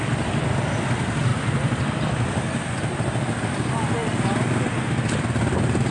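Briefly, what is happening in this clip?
Small engines of motorized three-wheeled tricycles running in the street, a steady low rumble with a fast pulse, with faint voices in the background.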